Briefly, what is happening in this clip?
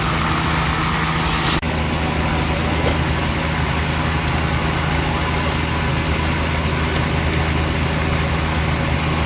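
Steady low mechanical hum with a constant pitch and no change in level.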